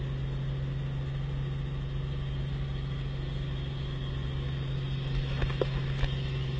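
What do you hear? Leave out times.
Steady drone of a small helicopter's engine and rotor, heard from inside the cabin.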